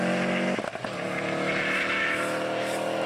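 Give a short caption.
Rally car engine at full throttle on a flat-out run, its note climbing as it nears.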